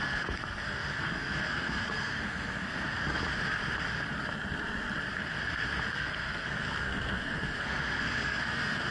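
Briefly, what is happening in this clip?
Mountain bike riding down a dirt and gravel track: steady wind rush over the microphone.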